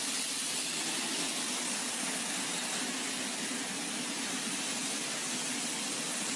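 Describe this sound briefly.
Steady rushing hiss of rainwater pouring through a large crack in an overpass ramp's concrete slab and splashing onto the pier below, a sign that the ramp's drainage has failed.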